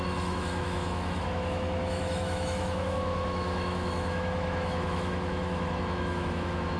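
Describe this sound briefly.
Ventrac 4500Z compact tractor running steadily under load while mowing tall grass with a 72-inch finish mower deck, heard from inside the enclosed cab.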